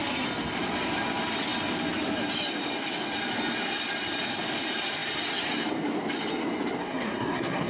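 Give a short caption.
MRS Stadler electric rack locomotives rolling past on the yard track, with steel wheels squealing on the rails over a steady running noise.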